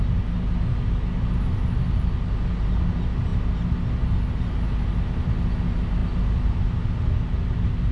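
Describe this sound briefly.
Car driving at highway speed: a steady low rumble of road and engine noise.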